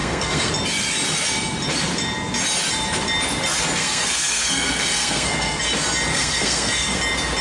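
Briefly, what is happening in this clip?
CSX GE diesel-electric locomotives running on the move as they roll past and pull away. There is a steady low engine rumble and rail noise, with a steady high-pitched ring over it.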